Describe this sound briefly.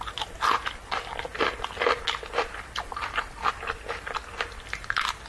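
Close-up eating sounds: crunchy bites and chewing of rice with a crisp fried topping, eaten by hand, in dense, irregular crackling crunches.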